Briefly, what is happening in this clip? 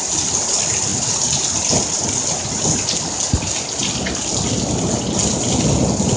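Heavy rain falling on an asphalt-shingle roof.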